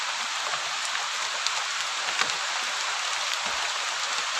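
Rain falling on riverside foliage and the river's surface: an even hiss with scattered small ticks of drops.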